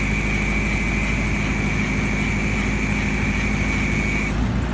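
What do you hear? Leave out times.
Engine of a truck-mounted pump-pulling rig running steadily while a pump is pulled from an irrigation well.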